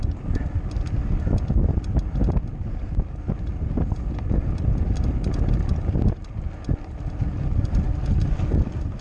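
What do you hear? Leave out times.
Mountain bike rattling and jolting over cobblestones, with dense irregular knocks from the bike and camera mount. Wind buffets the camera microphone as a steady low rumble underneath.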